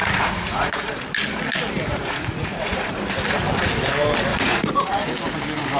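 Steel pétanque boules clacking: four sharp clacks, three close together between a half and one and a half seconds in and one about four and a half seconds in, over a background of voices.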